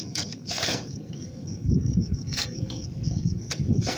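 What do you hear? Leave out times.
A steady high insect trill in the grass, with scattered scrapes and a few dull thuds of soil being dug and moved at the edge of a grave.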